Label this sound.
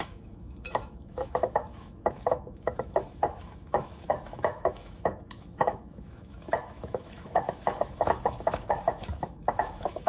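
spoon and bowl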